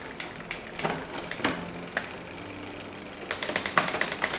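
Bicycle rear drivetrain with a Shimano Altus rear derailleur and 8-speed cassette turning: chain running over the spinning cassette with irregular clicks and ticks. These become a quick ticking about three and a half seconds in.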